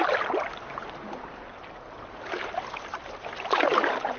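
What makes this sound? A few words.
canoe paddle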